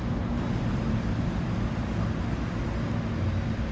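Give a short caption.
Steady low drone of a distant engine.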